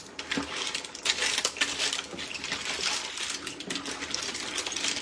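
Mussel and clam shells clattering against a steel pan as they are stirred with a wooden spatula: a dense run of rapid clicks and rattles, easing off briefly near the end.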